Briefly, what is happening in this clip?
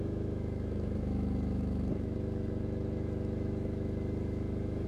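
Suzuki V-Strom 1000's 90-degree V-twin running through an LCI Parts Twin End carbon aftermarket exhaust. Its pitch dips and settles again several times.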